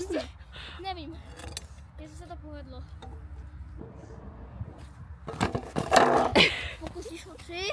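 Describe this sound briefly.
Short bursts of voices calling out.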